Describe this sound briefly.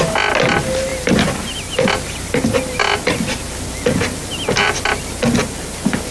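Wooden staircase creaking and knocking under slow footsteps.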